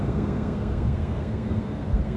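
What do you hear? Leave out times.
Several CiT Infinity Turbo Ring PC case fans running at 100% speed: a steady rush of air with a faint low hum.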